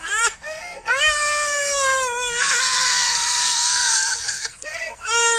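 A toddler crying: two short sobs, then long high wails, with a rougher, breathy stretch in the middle and a fresh wail starting about five seconds in.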